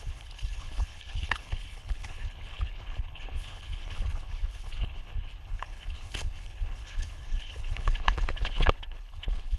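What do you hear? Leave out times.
Mountain bike ridden over a dirt trail.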